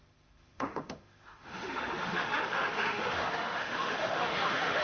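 Two short, sharp sounds about a second in, then audience laughter that starts about one and a half seconds in and carries on steadily.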